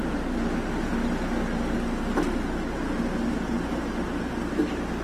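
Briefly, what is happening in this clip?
Osaka Monorail train heard from inside the front cab as it moves slowly along the guideway past the station platform.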